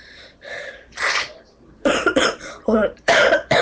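A boy with a cold coughing. Two soft breaths come first, then a run of short coughs in the second half, the loudest about three seconds in.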